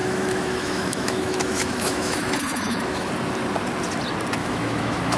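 Steady outdoor street ambience: a constant rushing noise with a low steady hum that fades out about halfway through, and scattered faint clicks.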